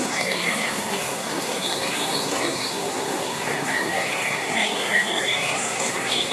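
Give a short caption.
Outdoor ambience: many short chirps of small birds over a steady background hiss.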